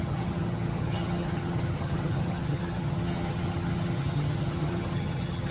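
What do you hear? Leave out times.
Vada batter frying in hot oil in a kadai, a steady sizzle.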